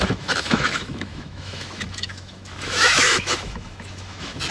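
Knocks and scraping against a kayak, with a short rush of noise about three seconds in.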